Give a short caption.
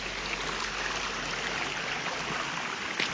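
Steady rushing hiss of rain falling and a rocky stream flowing.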